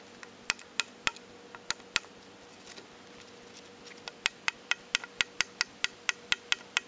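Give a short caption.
A large knife chopping into a dead log, each blow a sharp strike into the wood.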